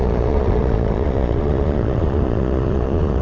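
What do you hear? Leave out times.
Vintage semi trucks' diesel engines running at highway speed, with tyre and road noise.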